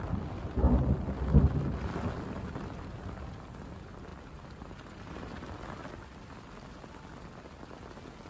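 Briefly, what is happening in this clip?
Steady rain falling.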